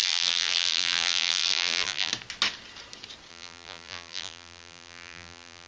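Foil wrapper of a Yu-Gi-Oh trading card booster pack crinkling and tearing as it is opened by hand, loud for about three seconds before stopping abruptly. A few faint clicks follow as the cards are handled.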